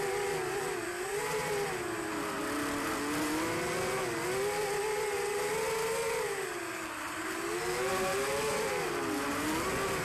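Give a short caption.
Brushless motors and propellers of a QAV210 racing quadcopter, heard from its onboard camera: a whine whose pitch rises and falls continually with the throttle, over a steady hiss of rushing air.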